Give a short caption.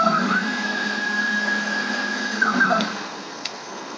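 ProLIGHT 1000 benchtop CNC mill running.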